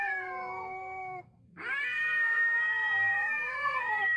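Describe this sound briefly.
Orange-and-white stray cats yowling in a territorial standoff. They give long, drawn-out, wavering howls one after another, with short gaps between them.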